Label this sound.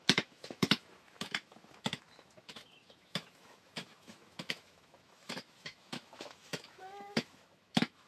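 clicking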